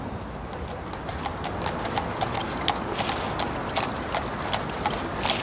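Hooves of harnessed carriage horses clip-clopping on pavement: an uneven run of hoofbeats that starts about half a second in.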